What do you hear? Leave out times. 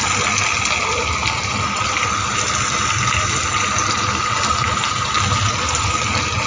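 Spiced masala paste sizzling gently in oil in a pan: a steady soft hiss with scattered small crackles.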